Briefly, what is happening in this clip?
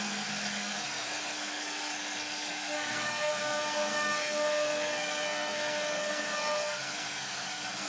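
CNC wood router running and cutting wood: a steady loud rushing noise from the spindle.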